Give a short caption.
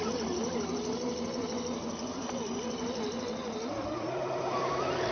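Electric motor and gearbox whine of a 1/10-scale RC crawler driving through grass, its pitch wavering up and down as the throttle is worked.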